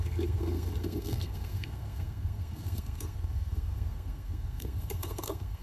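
Silver metal zipper pull and slider on a black GG-canvas messenger bag being handled by gloved hands: soft rustling, then a quick run of small metallic clicks about four and a half seconds in, over a steady low hum.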